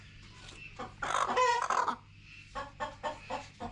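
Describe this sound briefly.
Kadaknath (karimkozhi) black chicken clucking and squawking.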